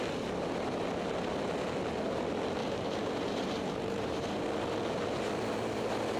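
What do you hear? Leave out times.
KTM 620 LC4 single-cylinder four-stroke engine running hard at speed, under a dense rush of wind noise.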